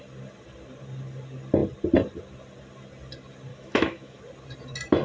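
Sharp metallic clicks and clinks of a Beretta 92FS 9 mm pistol being taken apart by hand: the slide, barrel and recoil spring knock against each other and the table. A small tick comes first, then two knocks, a single knock, and a quick cluster of clinks near the end.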